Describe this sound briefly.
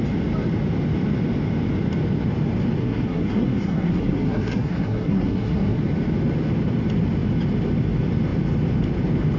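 Jet airliner cabin noise on the approach to land: a steady, loud, low rumble of engines and rushing air, heard from inside the cabin at a window seat.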